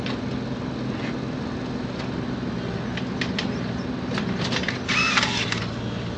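Steel rebar being handled and tied in a footing trench: scattered light metal clicks and taps over the steady hum of an engine running nearby. About four and a half seconds in comes a brief scraping squeal.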